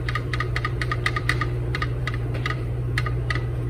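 Paintbrush dabbing on a stretched canvas: a quick, irregular series of light taps, about four a second, as bristles stipple paint onto the canvas. The taps stop shortly before the end. A steady low hum runs underneath.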